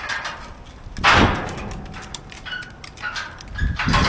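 Metal tie-down clips and hardware clanking and rattling against a car trailer as they are hooked on. There is one loud clank about a second in and a rattling stretch near the end.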